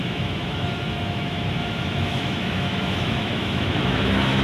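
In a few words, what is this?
road traffic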